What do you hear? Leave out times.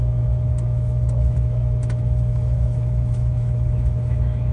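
Airliner cabin noise while taxiing after landing: the jet engines' steady low rumble with a constant whine.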